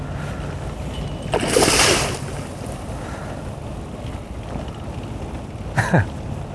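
A hooked pike splashes at the surface beside the boat about one and a half seconds in, over the low steady running of the boat's outboard motor. A brief sharp falling sound follows about six seconds in.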